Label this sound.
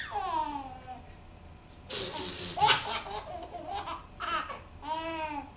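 baby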